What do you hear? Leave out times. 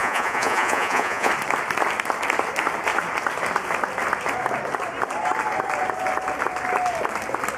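Audience applauding: dense, steady clapping from a large group.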